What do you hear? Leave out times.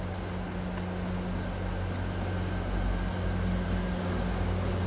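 MBTA commuter rail train approaching, cab car first: a steady low hum and rumble that grows gradually louder as it nears.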